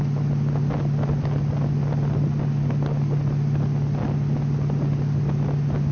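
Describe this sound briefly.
Jet ski engine running at a steady, unchanging speed, with wind buffeting the microphone and the hiss of water over it.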